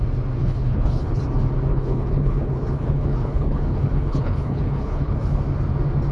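Steady drone of a car cruising at highway speed, heard from inside the cabin: engine and tyre noise with a strong low hum.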